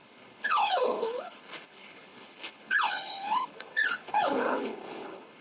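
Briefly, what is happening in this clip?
Ten-week-old beagle puppy whining and whimpering in several separate falling cries, the puppy stuck on top of a storage box and unsure how to get down.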